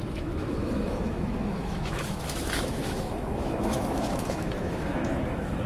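Steady low outdoor rumble, with a few faint clicks from a spinning reel being cast and cranked in about the middle.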